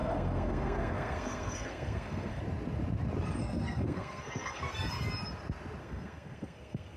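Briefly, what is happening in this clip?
Class 150 Sprinter diesel multiple unit running in to stop.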